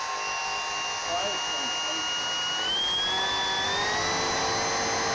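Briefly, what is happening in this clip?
Overvolted vacuum cleaner universal motor, fed through a variac straight to its brushes, running at very high speed with a loud high whine while its brushes spark heavily; the pitch sags and climbs again as the speed changes.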